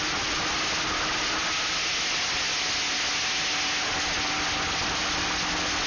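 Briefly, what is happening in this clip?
Heavy wind rush over the microphone of an onboard action camera on a Locost racing car at speed, with the engine note faintly underneath.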